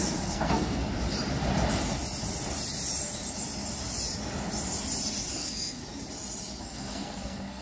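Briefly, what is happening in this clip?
CSX manifest freight train of autorack cars rolling past: a steady rumble and clatter of steel wheels on the rails.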